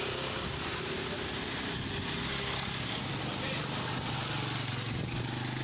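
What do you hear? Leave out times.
Outdoor promenade ambience: background voices of people over a steady noise bed.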